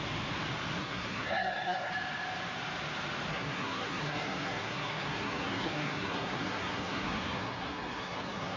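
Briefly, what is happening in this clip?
Steady noise of machinery running.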